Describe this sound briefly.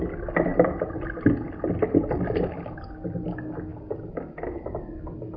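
Watermelon juice pouring in a thin stream into a glass over ice cubes, splashing and bubbling as the glass fills.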